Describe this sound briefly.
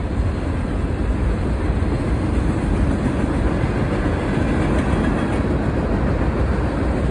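Freight train cars rolling past close by.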